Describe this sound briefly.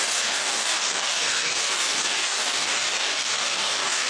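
Jacquard machine and rapier loom weaving at speed: a steady, dense, rapid mechanical clatter with a hissy edge, unbroken throughout.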